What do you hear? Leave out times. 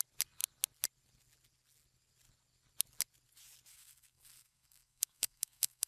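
Computer mouse clicking: sharp single clicks at uneven intervals, often in quick pairs or short runs, over a faint steady low electrical hum.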